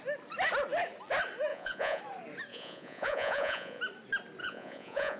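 Puppies barking in short, high yapping barks, several in quick runs with brief gaps between them.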